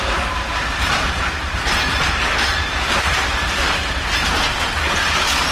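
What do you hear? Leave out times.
Freight train of wagons hauled by a diesel locomotive rolling past: a steady clickety-clack of wheels over rail joints over a low engine rumble.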